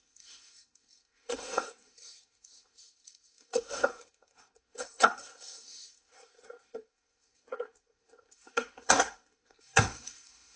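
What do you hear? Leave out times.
A large kitchen knife cutting onion on a wooden butcher-block board. First comes a stretch of crunchy slicing through the onion.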